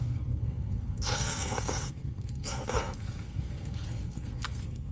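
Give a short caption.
A person slurping and chewing noodles, with several separate noisy slurps over a steady low rumble.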